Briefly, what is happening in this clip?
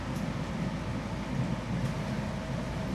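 Seibu 2000 series electric train heard from inside the cab as it runs along a station platform: a steady low rumble.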